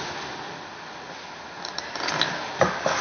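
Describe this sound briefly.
Mostly near silence.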